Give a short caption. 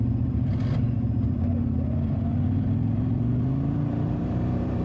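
Side-by-side UTV engine running under way on a trail.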